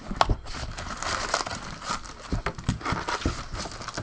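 Foil-wrapped trading card packs crinkling as they are pulled out of an opened hobby box and stacked by hand, with many short crackles.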